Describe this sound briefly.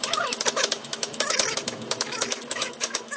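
A quick run of sharp metallic clicks and taps from hand tools working on a truck gearbox.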